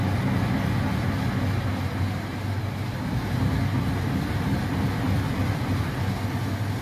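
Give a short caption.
EMD 16-645E sixteen-cylinder two-stroke diesel prime mover of an SD38-2 locomotive, just fired up and running at idle with a steady, even drone.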